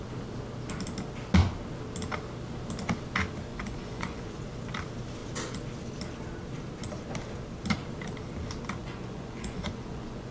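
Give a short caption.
Irregular clicking and tapping of a computer keyboard and mouse, with three sharper, louder clicks among the lighter taps.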